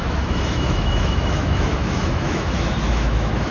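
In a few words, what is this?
whiteboard eraser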